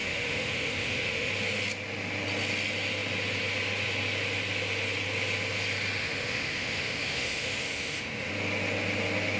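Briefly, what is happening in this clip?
Belt grinder running with a steady motor hum, a piece of steel pressed against the belt in repeated passes: a loud hissing grind that breaks off for a moment each time the steel is lifted off.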